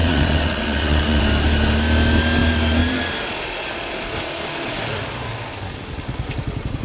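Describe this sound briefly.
Motorcycle engine pulling along a rough dirt track, its pitch rising and falling with the throttle.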